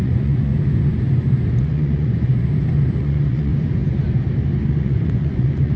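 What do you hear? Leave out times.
Steady low rumble of engine and airflow noise inside the cabin of an Air India Boeing 787 airliner in flight.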